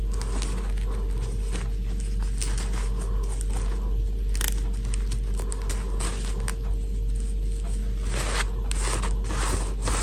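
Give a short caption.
Hands handling a fashion doll, its fabric dress and its hair: irregular rustling and light scraping, over a steady low hum.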